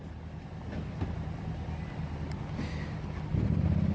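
A vehicle engine idling with a steady low hum, which grows suddenly louder about three and a half seconds in.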